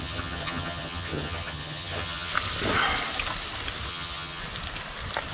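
Beer-battered haddock deep-frying in oil in a cast-iron Dutch oven over campfire coals: a steady sizzle with fine crackles, briefly louder about two and a half seconds in.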